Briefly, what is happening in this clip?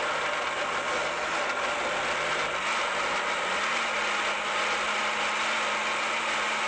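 Countertop blender with a stainless-steel base running continuously, puréeing chilies, tomato, paprika and shrimp paste with water for sambal.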